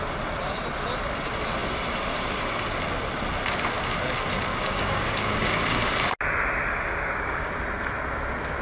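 Steady outdoor street background noise with no clear single source. There is a sharp click and a brief dropout at an edit about six and a half seconds in, after which the noise sounds duller.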